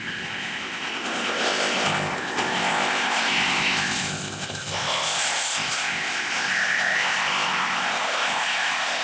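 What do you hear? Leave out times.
ATV engine revving hard, its pitch rising and falling over and over as the quad spins on snow and ice.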